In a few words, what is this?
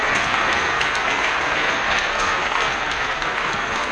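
applause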